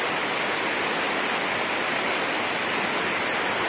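Steady rushing of a mountain river swollen by days of rain, running in spate below the bank.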